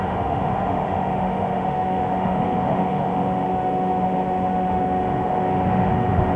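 Small carbureted scooter engine with belt drive running steadily under light throttle at about 40 km/h, during its break-in period, with a thin steady whine over even road and wind noise.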